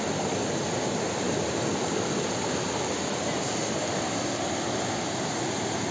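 Small rocky mountain stream rushing over boulders in whitewater rapids: loud, steady rushing water.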